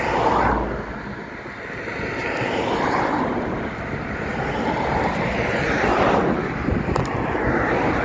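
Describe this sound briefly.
Wind buffeting the microphone, with the hiss of passing road traffic swelling and fading several times.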